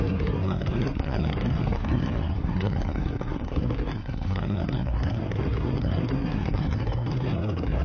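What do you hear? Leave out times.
Loud, steady wind buffeting on a vehicle-mounted camera's microphone, mixed with the running engine and road noise of a Can-Am cruising at road speed.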